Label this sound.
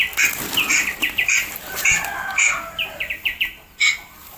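animal call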